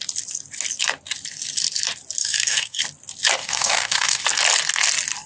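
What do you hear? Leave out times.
A clear plastic piping bag full of small polymer-clay slices crinkling and tearing as it is squeezed and pulled open.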